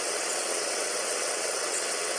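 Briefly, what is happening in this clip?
Steady hiss of a garden sprinkler spraying water.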